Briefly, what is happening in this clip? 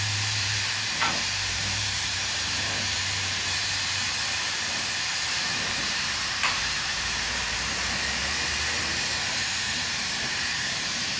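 Glassblowing bench torch burning with a steady hiss while glass is heated in its flame.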